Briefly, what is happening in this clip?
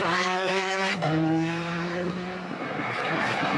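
Citroën DS3 rally car's engine at full throttle.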